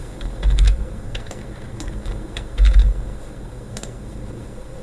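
Computer keyboard typing: short runs of key clicks as a few digits are entered, with scattered mouse clicks and two dull thumps, about a second in and near three seconds.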